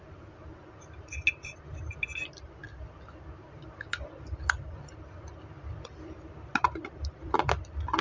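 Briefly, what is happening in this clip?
Baked clay roti being chewed right at a clip-on microphone: a steady run of sharp, irregular crunches and crackles as the dry clay breaks up between the teeth, with wet mouth sounds under them.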